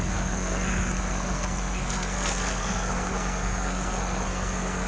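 Steady rush of a flowing river, with a thin steady high tone alongside it.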